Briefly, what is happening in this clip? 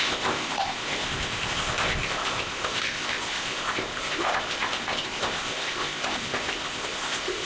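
Steady rain falling.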